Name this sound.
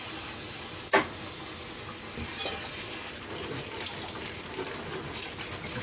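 food preparation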